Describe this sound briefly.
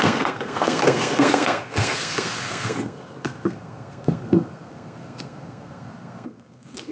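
Packaging of a Sony WH-1000XM3 headphone box being opened by hand: plastic film and wrapping tearing and crinkling in several bursts with quiet pauses between.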